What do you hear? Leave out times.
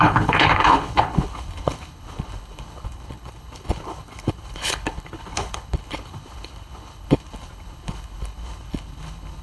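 A deck of oracle cards shuffled by hand.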